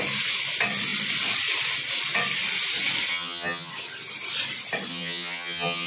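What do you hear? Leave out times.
Shredded cabbage and onion sizzling in hot oil in a steel pan, stirred with a wooden spatula that scrapes and taps against the metal now and then.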